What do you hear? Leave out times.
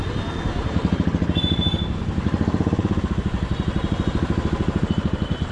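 Royal Enfield motorcycle engine running steadily under way in heavy traffic, while other vehicles' horns honk again and again.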